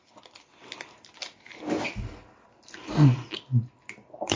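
Teeth biting and tugging at a small plastic sachet that will not tear open: small crinkles and clicks, with a couple of short throaty sounds of effort around three seconds in.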